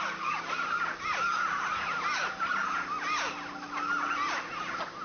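A colony of Montezuma oropendolas calling: many short, rising-and-falling chirping calls overlapping in a dense, continuous chatter.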